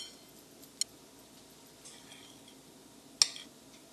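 A metal fork clinks against a ceramic bowl three times: once at the start, again about a second in, and loudest near the end. Each clink is short and sharp, with a brief ring.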